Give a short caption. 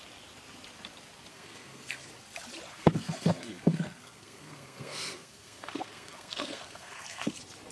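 Irregular knocks and thumps on a wooden boat as a hook-chain fishing line is hauled in by hand and laid in the hull.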